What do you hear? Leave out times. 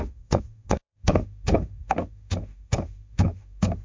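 Wooden pestle pounding sliced lemongrass, shallots, kaffir lime leaves and chilies in a wooden mortar.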